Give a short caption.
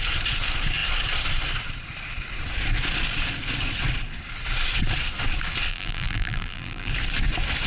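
Skis hissing and scraping over packed snow through a run of turns.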